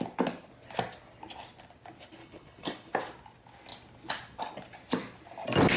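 Plastic squeeze bottles of thick glue solution being squeezed upside down into glass bowls, giving a string of short wet squirts and sputters. Near the end there is a much louder thump.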